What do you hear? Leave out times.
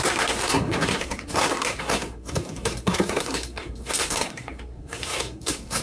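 Plastic bags and snack packaging rustling and crinkling in irregular bursts as someone rummages through them by hand, with light clicks and knocks of packages being handled.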